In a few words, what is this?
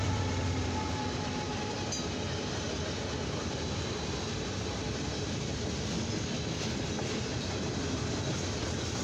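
freight train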